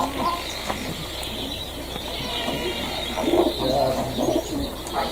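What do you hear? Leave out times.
Domestic pigeons cooing faintly.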